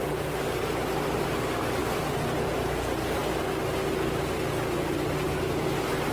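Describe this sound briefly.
Water rushing and splashing along the hull and outrigger floats of a boat under way through choppy water, with a steady whine from its electric outboard motor underneath.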